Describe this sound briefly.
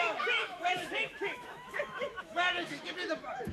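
Voices talking and exclaiming.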